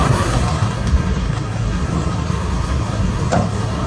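Chevrolet Aveo's 1.4-litre E-TECH II 16-valve four-cylinder petrol engine idling steadily and smoothly, heard with the bonnet open, with a single short click about three and a half seconds in.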